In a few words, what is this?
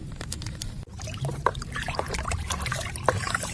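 stirring water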